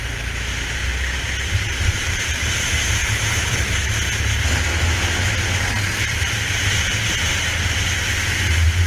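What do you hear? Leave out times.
Racing kart engine running at speed, heard onboard.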